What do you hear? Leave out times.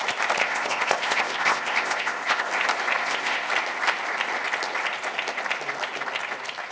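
An auditorium audience applauding.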